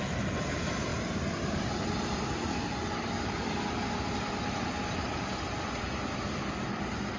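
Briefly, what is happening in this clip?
Farm machinery running steadily.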